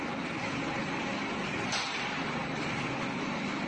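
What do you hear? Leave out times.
Steel scaffolding board roll forming machine running: a steady, loud mechanical noise of motors and rollers.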